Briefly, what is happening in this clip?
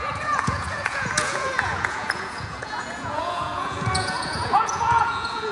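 Basketball game in a large gym: a ball bouncing on the hardwood floor and sneakers squeaking, under a steady mix of players' and spectators' voices and calls that echo in the hall.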